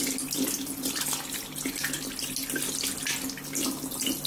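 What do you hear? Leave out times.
Bathroom sink tap running, with water splashing over fingers and a wet tissue rubbed under the stream.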